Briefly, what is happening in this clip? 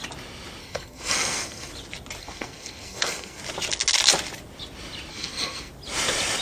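Intermittent scraping and rustling of handling noise as gloved hands work coax cable and a fitting at the eave.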